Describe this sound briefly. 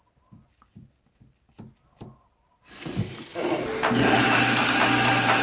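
A few faint taps.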